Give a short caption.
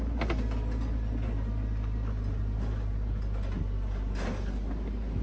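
Caterpillar 312C tracked excavator's diesel engine running hard under load with a steady low drone, with repeated metal clanks and knocks as it climbs a steep muddy slope.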